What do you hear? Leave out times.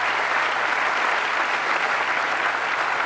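A large seated audience applauding, with many hands clapping together in a steady, dense wash.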